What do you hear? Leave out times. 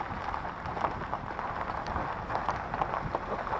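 Vehicle tyres rolling along a gravel dirt road: a steady crackling hiss with scattered clicks of stones, picked up by a camera mounted outside the vehicle.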